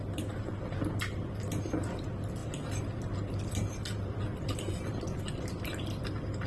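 A person chewing a mouthful of noodles, with frequent small wet mouth clicks, over a steady low hum.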